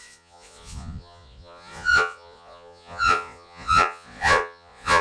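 Dog barking at cats in short, sharp barks, about five in a row, half a second to a second apart.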